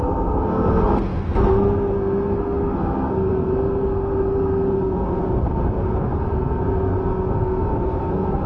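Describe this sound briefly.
Holden Adventra's Alloytec V6 engine running steadily under load while driving through soft sand, its pitch holding fairly level with slight rises and dips.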